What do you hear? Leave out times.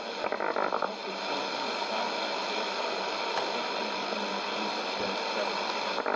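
Shortwave broadcast received on a Sony ICF-2001D portable: steady static hiss, with a sermon talk breaking through faintly in two crackly stretches.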